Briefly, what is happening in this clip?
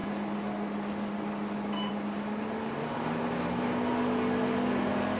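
A diesel city bus's engine droning steadily, heard from inside the passenger cabin.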